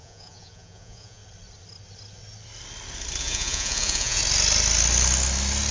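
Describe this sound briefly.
A diesel tanker tractor-trailer accelerating across the railroad crossing, its engine climbing in pitch as it pulls away.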